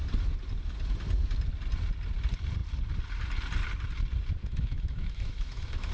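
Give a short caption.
Wind rumbling and buffeting on the microphone.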